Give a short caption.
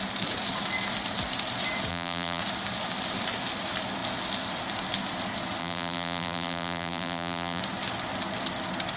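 Thick A5 Wagyu strip steak searing in a hot cast-iron skillet. A steady sizzle with small pops starts as the meat goes into the pan, as its fat renders onto the iron.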